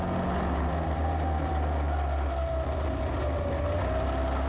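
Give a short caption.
Dirt-track race car engine at speed, heard from on board.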